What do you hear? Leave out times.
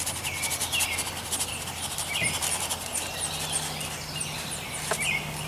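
Outdoor ambience of birds chirping: many short, scattered chirps throughout, over a faint steady low hum.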